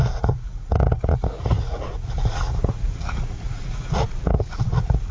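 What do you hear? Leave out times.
Footsteps crunching on a loose gravel dirt road, with wind rumbling on the microphone.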